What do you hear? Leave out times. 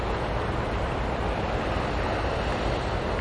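Wind rushing steadily over the microphone, with a deep rumble underneath and no distinct events.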